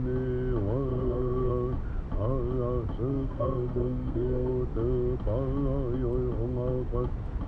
Hopi chanting on the radio, heading north on Route 160 towards Cameron
Cameron, AZ, USA, 23 August 2011, 13:25